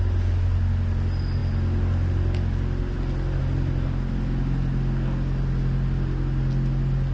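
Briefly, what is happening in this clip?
Steady low drone of a vehicle engine running close by.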